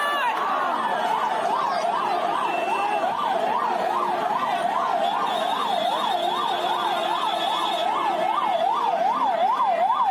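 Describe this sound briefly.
Emergency vehicle siren on a fast warble.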